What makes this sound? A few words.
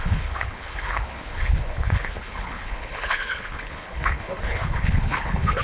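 goat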